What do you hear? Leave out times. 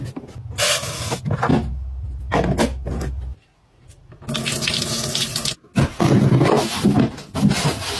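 Kitchenware and household gadgets being handled: a string of separate clicks, knocks and clatters, with a few longer hissing stretches.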